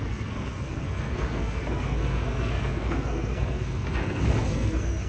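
Steady low rumble of a vehicle engine, with a hiss of noise above it.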